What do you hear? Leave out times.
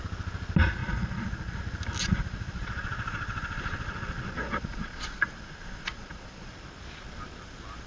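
ATV engine idling steadily.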